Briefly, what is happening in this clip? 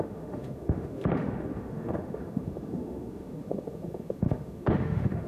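Aerial firework shells bursting, a string of a dozen or more sharp bangs at uneven intervals, each trailing off in an echoing rumble.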